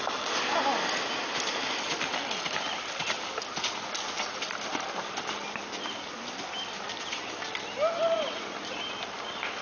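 A horse's hoofbeats on dry dirt as it lopes across the field, heard as scattered soft thuds and clicks over a steady outdoor hiss.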